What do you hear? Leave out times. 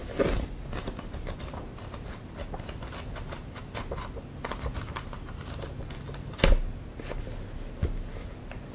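Pages of a paperback manga volume flipped by hand: a run of quick paper flutters and rustles. A few louder soft thumps come as the book is handled and set down on a wooden table.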